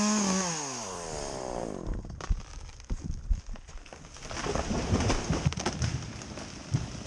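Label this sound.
chainsaw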